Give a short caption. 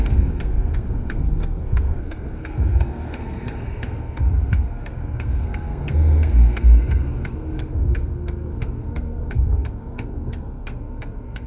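Car cabin road noise while driving: a low rumble of tyres and engine that eases as the car slows to a stop in traffic, with a steady light ticking running through it.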